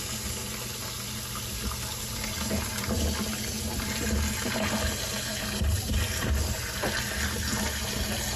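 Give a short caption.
Hot water running from a tap into a stainless steel sink, pouring over a chunk of ice.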